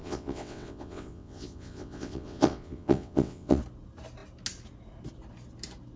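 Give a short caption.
Small clicks and knocks of a wooden cover panel being set into a hard equipment case and handled.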